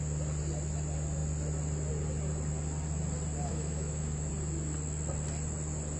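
Night insect chorus, crickets, as one unbroken high-pitched trill, over a low steady hum, with faint voices in the background.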